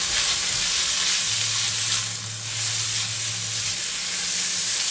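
Black fungus (wood ear) and ginger strips sizzling steadily in hot garlic oil in a stainless-steel wok while being stirred with a silicone spatula.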